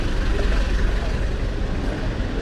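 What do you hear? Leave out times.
A road vehicle passing close by.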